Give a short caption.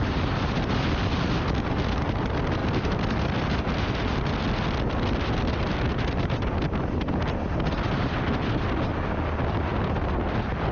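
Wind buffeting the microphone of a motorcycle riding at speed: a steady, dense rush of noise, heaviest in the low end, with the bike's running mixed into it.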